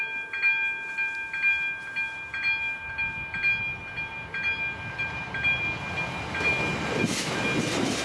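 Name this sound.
level crossing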